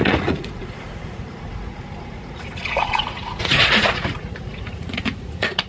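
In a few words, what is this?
pouring coffee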